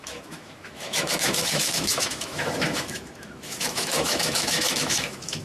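Bundles of dry broomcorn straw rustling and rubbing as they are handled, in two bursts of quick, dense scratching: one about half a second in, another about three and a half seconds in.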